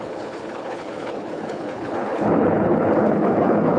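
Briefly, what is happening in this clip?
Thunder rumbling on and on with rain falling.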